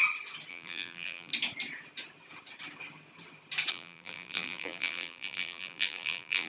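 Electrical wires being pulled by hand through conduit into a wall utility box. Irregular scraping, rustling and clicks come from the insulation rubbing against the pipe and the box edge.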